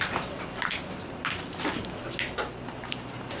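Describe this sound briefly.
Small clicks and knocks of clear vinyl tubing being handled.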